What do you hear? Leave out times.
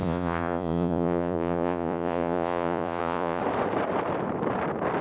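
Electric ducted fan of a small RC F-18 jet whining in flight.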